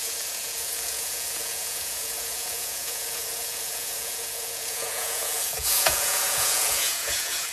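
Beef roast sizzling as it sears in an electric countertop skillet, a steady hiss from the skillet, which has just been switched off and is still hot. About six seconds in comes a sudden louder burst of sizzle with a knock as the roast is turned onto another side with tongs.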